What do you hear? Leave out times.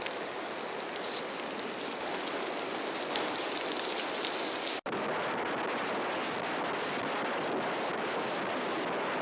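Steady rain falling, an even hiss with a few faint ticks.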